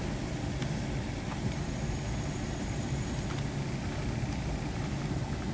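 Car engine running with a steady low hum, heard from inside the cabin, with a few faint ticks.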